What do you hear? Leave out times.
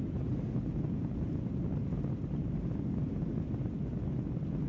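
Airliner cabin noise: a steady low rumble of engines and airframe heard from inside the plane as it moves on the ground.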